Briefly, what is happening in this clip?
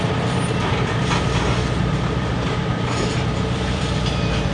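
Two EMD GP16 diesel locomotives pass close by at low speed with their engines running in a low, steady drone.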